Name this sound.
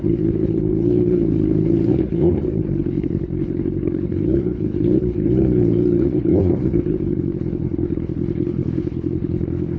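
motorcycle engine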